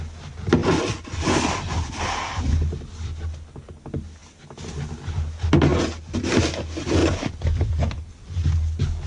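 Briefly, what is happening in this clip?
Snow shovel scraping along snow-covered wooden deck boards in repeated pushing strokes, with knocks as the blade hits the boards and snow is tossed.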